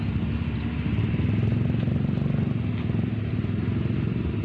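A small engine running steadily with a low, fast-pulsing hum.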